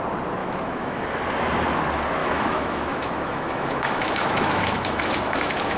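Steady outdoor background noise. About three and a half seconds in, a sharp click, then liquid pours from a jerry can and splashes and spatters onto a hand and the paving for about two seconds.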